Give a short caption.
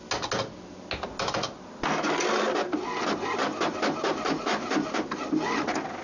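A few separate computer keyboard keystrokes.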